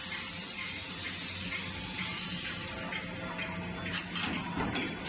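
Forge-shop machinery running with a steady hum under a loud, even hiss like spraying air, which stops about three seconds in. After it come several sharp metallic knocks and clanks as hot forged chain links are handled at a mechanical trimming press.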